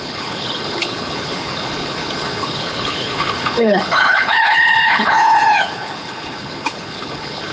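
A rooster crowing once, about three and a half seconds in: a call of about two seconds that rises, holds and falls away at the end.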